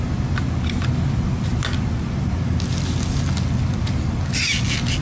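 Light handling noises as a small cardboard box and plastic packaging are set into a padded poly mailer: a few faint clicks and a short crisp rustle near the end, over a steady low hum.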